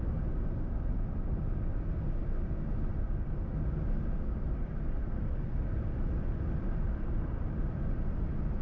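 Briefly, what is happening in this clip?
Car driving at speed on a highway: steady road and wind noise, heaviest in the low rumble.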